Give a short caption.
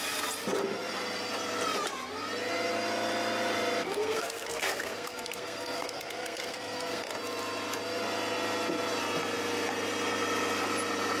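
Firewood processors at work: a steady machine drone with a saw bar cutting through logs.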